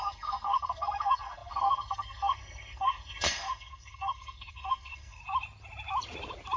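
A single sharp air rifle shot about three seconds in. Behind it runs a series of short, rapidly repeated animal calls, a few a second, that slow down after the shot.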